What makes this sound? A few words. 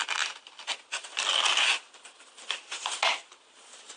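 paper bag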